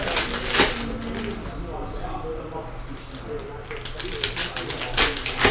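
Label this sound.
card wrapper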